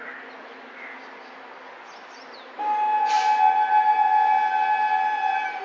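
Electric freight locomotive's horn sounding one long blast of about three seconds, a steady chord of several tones, from about two and a half seconds in. Under it is the low rumble of the approaching freight train.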